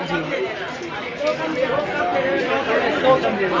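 Speech only: people talking indistinctly, words not made out.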